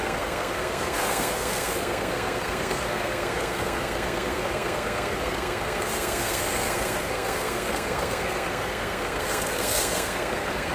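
Heavy truck engines running steadily in a container yard, with three short high hisses of air.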